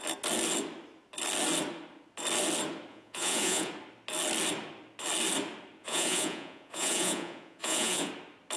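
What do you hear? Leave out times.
Hand file rasping on the hardened steel tip of a broken screwdriver clamped in a vise, reshaping the damaged tip.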